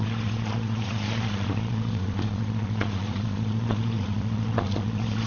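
A fishing boat's engine running steadily, a low even throb, with a few light knocks scattered through.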